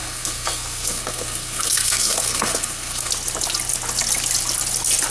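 Tap water running into a sink, with light clinks of dishes being rinsed.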